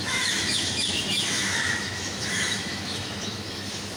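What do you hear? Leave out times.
Birds calling on and off in short repeated calls, over a steady low background hum.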